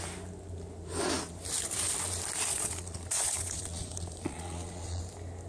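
Footsteps crunching and rustling on dry leaves and rough ground, in a few irregular bursts, the sharpest a little after three seconds in, over a steady low hum.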